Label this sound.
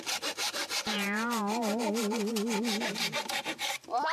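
hand saw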